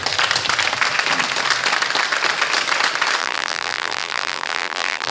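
Audience applauding: many hands clapping, dense and even in level throughout.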